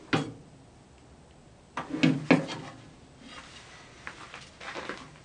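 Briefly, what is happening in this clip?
Small walnut stick scraping and sliding across a cast-iron table saw top and along the fence, with small knocks as it is set in place. The saw is not running. The scrapes come in irregular bursts, three of them louder than the rest.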